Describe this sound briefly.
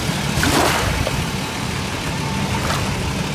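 A vehicle engine idling, a steady low hum.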